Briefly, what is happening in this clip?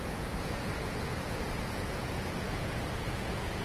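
Floodwater pouring over the overflowing Sardar Sarovar Dam's spillway and crashing into spray below: a steady, unbroken rush of falling water.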